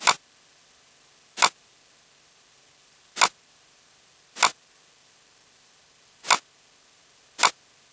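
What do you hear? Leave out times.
Computer mouse clicking.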